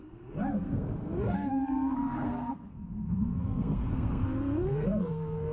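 7-inch FPV quadcopter's four 2508 1200 kV brushless motors with 7-inch props, heard from the onboard camera, whining and changing pitch with throttle through flips and dives. The pitch falls away to a low throttle just after the start and again about two and a half seconds in, with quick sharp punches near one second and about four and a half seconds in.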